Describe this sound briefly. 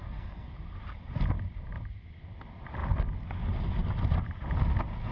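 Strong gusty wind buffeting a camera microphone mounted on a flying kite, rumbling and surging with each gust, with a few sharp snaps now and then.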